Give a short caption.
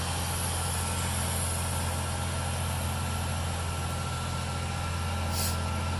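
Steady low engine drone from the aircraft tug pushing back a Boeing 777-200ER.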